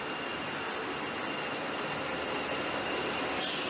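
HEMU-430X high-speed electric train running in along a station platform: a steady rushing noise with a thin, steady high whine. A sharper, louder hiss joins about three and a half seconds in as the cars come alongside.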